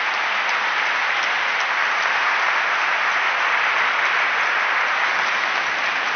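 Audience applauding: a steady, even round of clapping from a large seated crowd.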